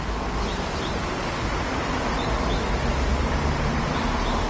糯米橋, Guanxi Township, Hsinchu County - On the old bridge
On the old bridge, traffic sound, Bird call, The sound of the construction percussion, ambulance
Zoom H2n MS+XY